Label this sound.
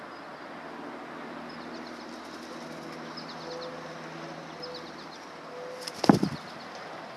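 bird wings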